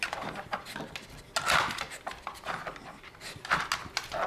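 Norfolk terrier sniffing and snuffling in short bursts as it noses over a plastic dog puzzle board, with small knocks of the plastic pieces, and one louder burst about two seconds in.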